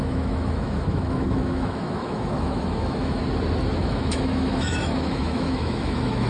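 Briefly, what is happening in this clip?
Indian Railways WAG-9 electric locomotive standing at the platform, its machinery running with a steady hum of low tones over a rushing noise.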